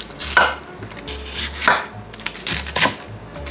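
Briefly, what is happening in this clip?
Kitchen knife cutting a Korean green onion (daepa) on a wooden cutting board: about nine sharp, crisp cuts at irregular intervals.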